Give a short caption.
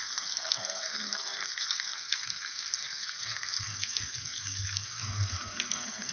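Water from a newly drilled borehole well pouring in a steady stream out of the outlet pipe and splashing onto the stones and wet ground below.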